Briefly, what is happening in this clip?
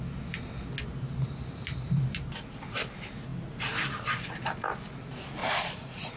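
A paintbrush tapped to spatter sepia watercolour over journal pages: a run of light, irregular clicks.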